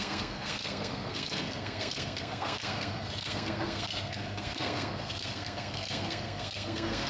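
Shrink-sleeve labeling machine running, with a short hiss about every two-thirds of a second (90 per minute), one for each sleeve cut and placed on a tin, over a steady motor hum. A faint steady whine joins about two seconds in.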